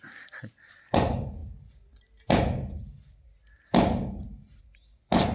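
Combine harvester cutter motor's metal housing banged down four times onto a wooden block, its shaft end against the wood, to knock the shaft and bearing loose. Each heavy thud comes about a second and a half after the last and rings briefly.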